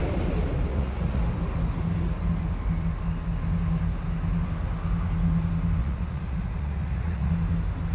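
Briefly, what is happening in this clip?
A 1951 Chevrolet 3100 pickup's engine idling steadily.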